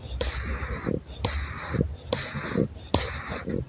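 A person whispering in short, regular phrases, about one a second.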